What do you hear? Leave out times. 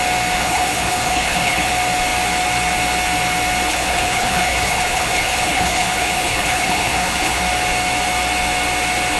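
TIG welding arc on stainless steel at about 75 amps, a steady unbroken hiss with a constant pitched tone running through it.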